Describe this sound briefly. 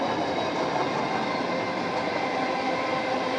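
Container wagons of a long intermodal freight train rolling past at speed, steel wheels running on the rails, with steady high squealing tones from the wheels running through.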